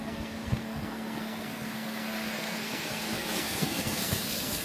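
Snow tubes sliding over packed snow, a hiss that builds over the last second or two as they pass close, over wind rumble on the microphone and a steady low hum.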